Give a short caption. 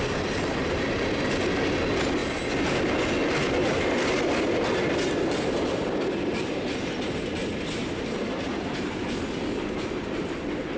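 Freight train of steel coal hopper cars rolling past, a steady loud rumble of wheels on rail with a rhythmic clicking over the rail joints.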